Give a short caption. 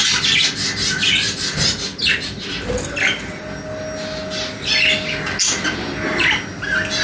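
Caged budgerigars and other pet birds chirping and squawking in many short, high calls.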